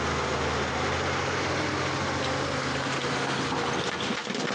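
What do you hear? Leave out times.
Heavy diesel engine of quarry machinery running steadily at an even speed.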